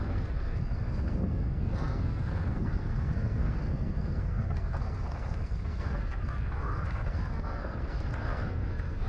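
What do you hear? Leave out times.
Wind buffeting the microphone of an onboard camera on a fast mountain-bike enduro descent, a steady rushing noise. Many short knocks and rattles from the bike and tyres on the rough trail run through it.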